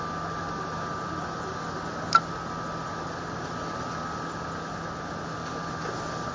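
Steady low mechanical hum like an idling engine, with a thin steady high whine over it and one sharp click about two seconds in.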